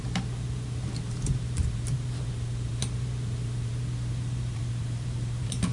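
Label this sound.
keyboard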